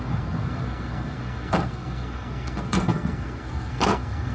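Three short sharp knocks about a second apart over a steady low background hum, from a small RC dirt-bike wheel and hand tools being handled on a table.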